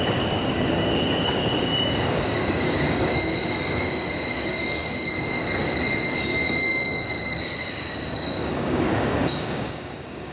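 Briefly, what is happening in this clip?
Freight train cars, autoracks among them, rolling steadily past with a continuous rumble of steel wheels on rail.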